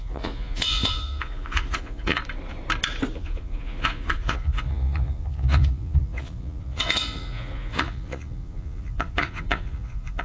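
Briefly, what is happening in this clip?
Needle-nose pliers and fingers working the small wire leads and terminals of a GM HEI distributor's ignition coil: light metal clicks, taps and plastic scrapes.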